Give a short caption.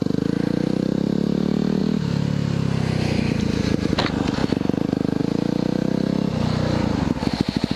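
A 2010 Yamaha WR250R's single-cylinder four-stroke engine, breathing through an FMF Q4 full exhaust, runs at a steady speed.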